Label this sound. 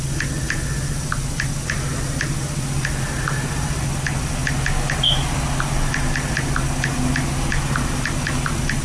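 clicking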